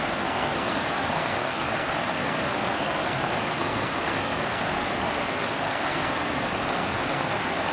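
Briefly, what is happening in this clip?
Steady rush of flowing river water, an even hiss with no breaks or changes.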